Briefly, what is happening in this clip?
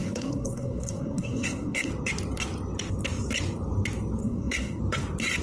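Metal fork clicking and scraping against a mixing bowl in quick, irregular taps while butter and condensed milk are mashed together.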